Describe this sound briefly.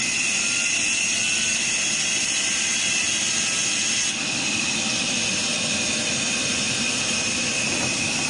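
Large vertical band saw running and ripping a log lengthwise: a loud, steady machine noise with a high whine from the blade. The level dips slightly and the tone changes late on.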